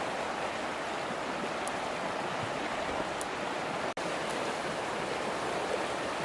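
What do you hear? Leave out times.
Fast-flowing river rushing over rapids: a steady, loud wash of water.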